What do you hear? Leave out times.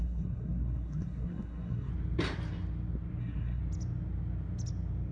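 Footsteps on a concrete breakwater.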